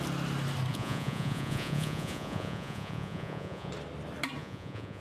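A motor vehicle's engine running close by, a steady low hum that is strongest in the first two seconds or so and then fades. A single sharp click comes about four seconds in.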